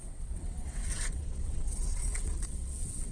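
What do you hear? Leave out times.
Car driving on snow-packed roads, heard from inside the cabin.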